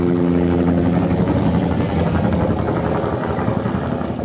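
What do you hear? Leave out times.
Police helicopter with a two-blade main rotor flying low overhead: a loud, steady drone of rotor and engine whose pitch shifts several times as it circles and passes.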